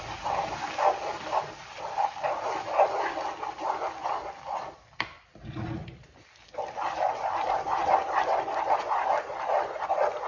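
Wooden spoon stirring and scraping thick, sticky sugar wax around a nonstick frying pan, with water just worked in to soften wax that had set too hard. The stirring goes as a steady run of small sticky clicks and scrapes, breaks off for about a second and a half around the middle with a single click and a dull knock, then resumes.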